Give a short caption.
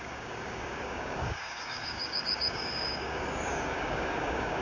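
TEP70 diesel locomotive with its 16-cylinder diesel engine approaching with a passenger train, a low, steady engine sound that grows gradually louder. Birds chirp over it.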